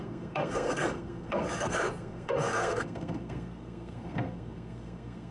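Block plane with a 25-degree bevel on its iron taking short trimming strokes on a walnut table frame, planing the leg tops flush with the aprons. There are four strokes, about a second apart, in the first half.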